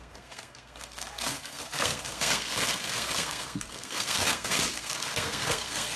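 Plastic wrapping and brown packing paper crinkling and rustling as they are pulled out of a cardboard box, quiet at first and louder from about one and a half seconds in.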